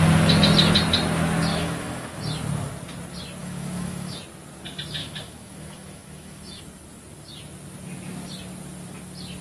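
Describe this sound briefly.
Small birds chirping in short, repeated clusters.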